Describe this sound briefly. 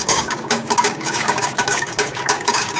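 Wire whisk beating a thin liquid in an aluminium saucepan: a continuous rapid scraping and clinking of the wires against the metal pot as the mixture cooks and thickens.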